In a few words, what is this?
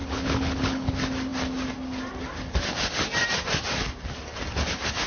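diaper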